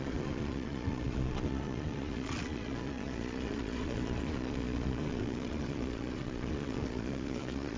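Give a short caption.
Adventure motorcycle engine running steadily as it is ridden off-road.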